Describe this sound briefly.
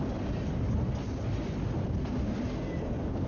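Double-stack container well cars of a freight train rolling past close by, a steady loud rumble of wheels on rail with irregular clickety-clack over the joints.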